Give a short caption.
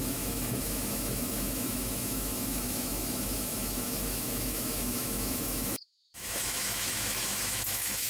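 Instant noodles and scrambled egg stir-fried in a wok, sizzling as a metal spatula tosses them and scrapes the pan.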